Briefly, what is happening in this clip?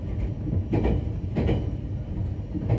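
Inside a former Odakyu HiSE Romancecar electric train (Nagano Electric Railway 1000 series) running at speed between stations: a steady low rumble with regular clacks of the wheels over the rail joints.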